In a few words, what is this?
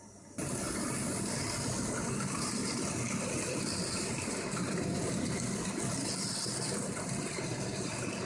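model train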